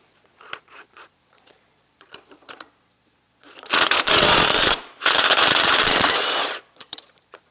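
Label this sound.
impact gun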